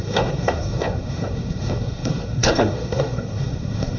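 A kitchen utensil mixing dried ground spices in a glass bowl, clicking and tapping against the glass in an uneven run of light ticks, with one louder clack about two and a half seconds in.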